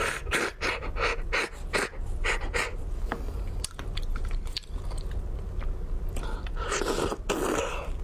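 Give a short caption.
Close-miked mouth sounds of sucking and slurping beef bone marrow out of a roasted bone.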